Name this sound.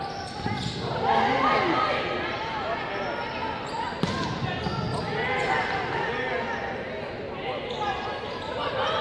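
players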